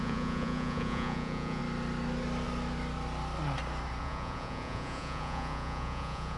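An engine running steadily at idle, a constant low drone, with a few faint clicks near the end.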